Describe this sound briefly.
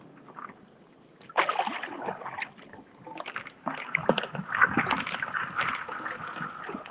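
Stand-up paddle strokes in lake water: irregular splashes, drips and gurgles as the blade dips in and pulls through.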